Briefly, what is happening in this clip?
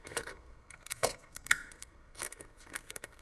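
Aluminium foil crinkling and sticky tape being pressed down by hand on a cardboard box: a run of small, irregular crackles and clicks.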